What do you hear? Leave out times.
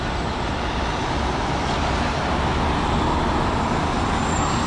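City street traffic at a crossing: cars and a scooter passing.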